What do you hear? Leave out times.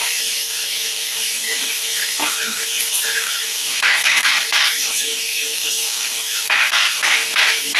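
Four bursts of quick, sharp knocks, several to a burst, over a steady hiss and a faint steady hum.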